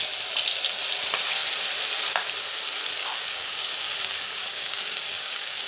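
Ground mustard-seed paste sizzling as it is spooned into hot oil in a kadhai. The frying hiss starts suddenly as the wet paste hits the oil and then runs on steadily, with a few light clicks of the spoon.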